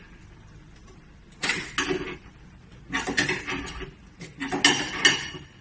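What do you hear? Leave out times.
Half a dozen sharp metallic clanks at irregular intervals: an adjustable wrench knocking against brass valves and braided stainless hoses while pipe fittings are tightened.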